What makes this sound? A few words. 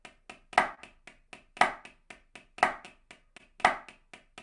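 practice pad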